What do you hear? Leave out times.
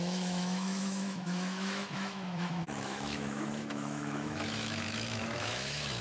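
Wreck-race cars' engines revving hard on a dirt track, their pitch repeatedly rising and falling with throttle and gear changes.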